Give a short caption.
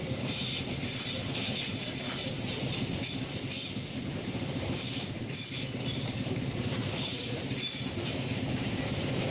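Fully loaded coal wagons rolling past at a level crossing.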